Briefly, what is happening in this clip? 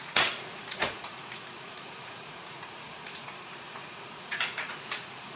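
Egg frying in butter in a cast-iron pan: a steady sizzle.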